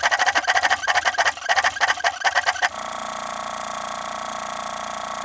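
Air suspension compressor of a 2014 Cadillac Escalade ESV running: first the old, worn compressor, cracked and noisy, with a loud, rapid pulsing chatter. About three seconds in it cuts to the new replacement compressor, running with a quieter, steady, even hum.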